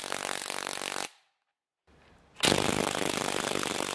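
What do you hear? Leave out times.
Cordless impact wrenches, a Parkside and a DeWalt DCF894 18V, hammering rapidly as they drive 12 x 220 mm lag screws into a wooden log. There are three long runs of impacting, each starting abruptly, broken by silent gaps.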